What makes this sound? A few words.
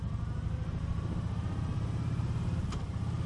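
motorcycle engine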